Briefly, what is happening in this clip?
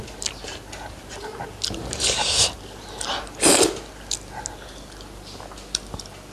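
Close-up eating sounds: chewing a mouthful of food eaten by hand, with fingers scraping rice and dal off a steel plate. Short, irregular noises, a few of them louder than the rest.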